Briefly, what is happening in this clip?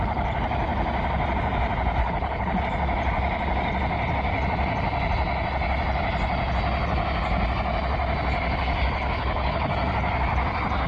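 HO scale model train running with the camera riding on it: a steady motor whine with the rolling rattle of the metal wheels on the track, heard close up.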